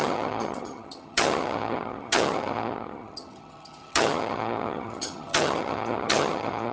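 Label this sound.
pistol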